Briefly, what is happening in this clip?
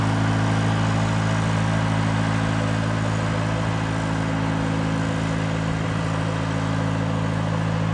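John Deere utility tractor's diesel engine running steadily at a moderate speed as the tractor drives with a loader load.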